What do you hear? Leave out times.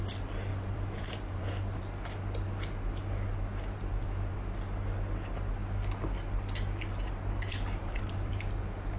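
Close-up eating of spicy instant noodles with chopsticks: noodles slurped into the mouth in short bursts, with many wet smacking and chewing clicks. A steady low hum runs underneath.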